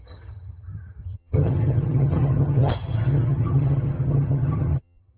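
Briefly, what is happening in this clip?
Two golf driver shots.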